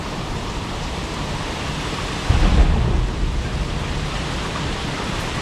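Hurricane winds blowing hard in a steady rush, with a sudden strong gust buffeting the microphone about two seconds in.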